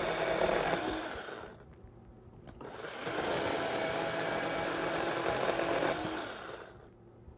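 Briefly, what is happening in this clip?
Battery-powered 8-inch OLMLMO mini chainsaw running and cutting through a green apple branch, in four runs that each stop briefly between cuts.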